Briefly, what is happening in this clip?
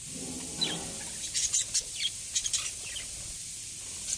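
A flock of budgerigars chirping and chattering, many short high chirps overlapping.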